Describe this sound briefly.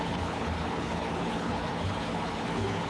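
A steady mechanical hum holding several fixed pitches, over a low rumble that swells and fades.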